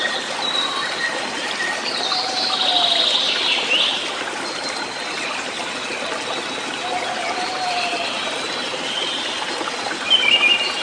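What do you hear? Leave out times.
Rainforest ambience.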